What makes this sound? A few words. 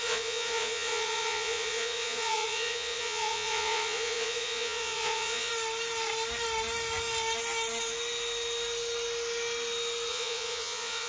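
rotary tool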